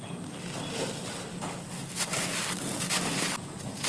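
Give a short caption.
Hands digging into and scooping loose, gritty cement powder and gravel: a continuous grainy crunching and rustling, broken by frequent short crackles as the grit shifts and pours.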